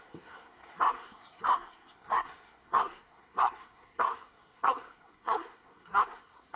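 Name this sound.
dog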